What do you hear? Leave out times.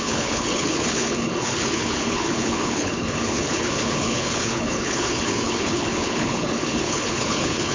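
Textile printing machinery running steadily.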